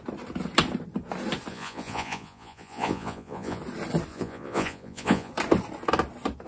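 Rummaging in a cardboard shipping box: irregular rustles, scrapes and light knocks as a small crossbow quiver is worked loose and lifted out.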